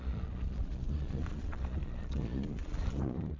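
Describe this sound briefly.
Wind buffeting the camera microphone while riding a Giant Talon mountain bike on dirt singletrack: a loud, steady low rumble throughout, broken by frequent short knocks and rattles from the bike jolting over the rough trail.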